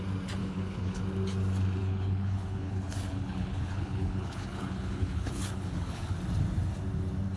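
A steady low machine hum, with light taps and scuffs scattered over it and two sharper taps near the end.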